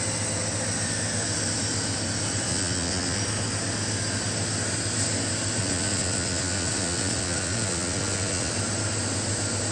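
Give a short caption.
Commercial bread slicer's electric motor running with a steady low hum.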